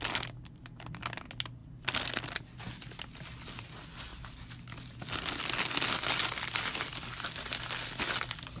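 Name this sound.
plastic packaging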